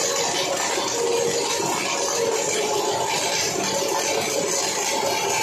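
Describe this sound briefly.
Robotic MIG welding arc from an OTC welding robot, running steadily with a dense, even hiss, under a faint wavering hum.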